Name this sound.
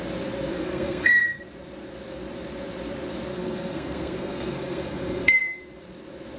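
parrot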